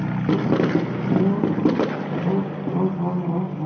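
Ferrari V8 running low and steady as the car creeps past at close range, with two sharp cracks about a second and two seconds in. Crowd voices underneath.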